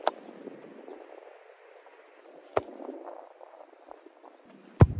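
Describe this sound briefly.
Footballs kicked one after another on artificial turf.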